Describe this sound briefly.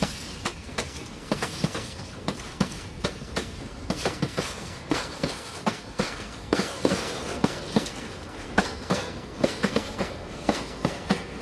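Freight wagons rolling past close by, their wheels clacking steadily over the rail joints.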